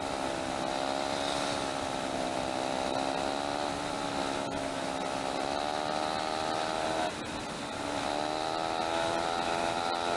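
Dirt bike engine running while riding, heard faintly from the bike itself; its note dips and climbs again about three times as the throttle is eased and reopened.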